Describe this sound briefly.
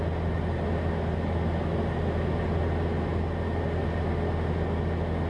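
Jabiru light aircraft's engine and propeller running steadily in flight, a loud constant drone heard from inside the cockpit.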